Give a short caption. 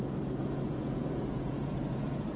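Robinson R44 Raven II helicopter in flight, heard inside the cabin: its six-cylinder Lycoming piston engine and rotors running with a loud, steady noise.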